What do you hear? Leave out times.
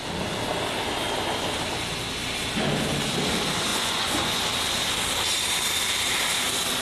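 Oxy-fuel cutting torch hissing steadily as it burns through steel plate.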